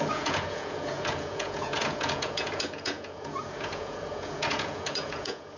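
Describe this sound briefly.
Metalworking clatter: tools and metal parts knocking and clinking.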